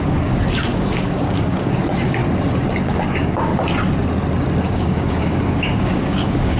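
Mouth sounds of a man eating instant cup ramen: small wet smacks and clicks of chewing scattered through, with a couple of sharper clicks about three seconds in, over a steady low background hum.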